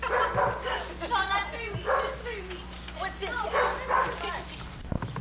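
A small puppy yipping and barking in bursts, mixed with high-pitched voices, and a sharp click near the end.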